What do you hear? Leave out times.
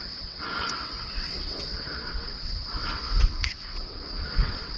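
Steady high-pitched insect chorus, with scattered clicks and rustles from someone moving through brush and leaf litter.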